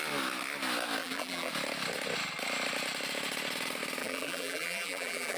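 Stihl 070 two-stroke chainsaw revving up and down several times, held at high speed for a stretch in the middle, then rising and falling again near the end.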